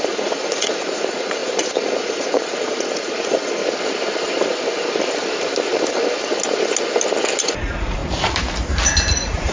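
Steel desk clamp of a monitor stand being handled: its metal plates and threaded rods rattle and clink, with a cluster of sharp clicks about six and a half seconds in and a brief ringing metallic clink near the end.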